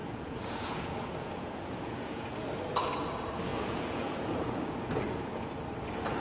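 Trailerskate automatic unloading system running steadily, its skates moving loaded racks of tyres along the floor rails, with a single metal clank about two and a half seconds in.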